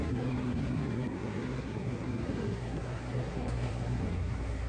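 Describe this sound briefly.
Steady low machine hum with a haze of background noise, with a few faint clicks.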